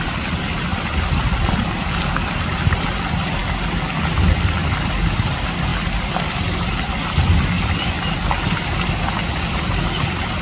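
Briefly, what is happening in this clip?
Fountain jets spraying and splashing into a lake, a steady rushing patter of falling water, with a low rumble underneath.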